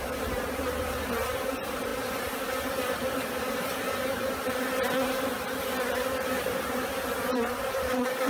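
Honeybees humming over an open hive, a steady even drone, with a few louder buzzes near the end.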